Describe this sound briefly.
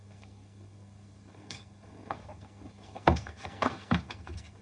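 Small objects being handled and set down on a workbench.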